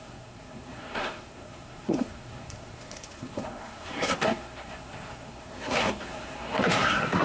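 Sparse light knocks and rustles of movement in a room, then a louder cluster of wooden knocks and creaks near the end as a wooden wardrobe door is opened.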